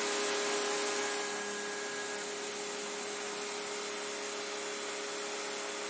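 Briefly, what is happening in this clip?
Portable electric pressure washer (hidrojet) running, its motor humming steadily under the hiss of the water jet spraying the evaporator coil of a split air-conditioner's indoor unit.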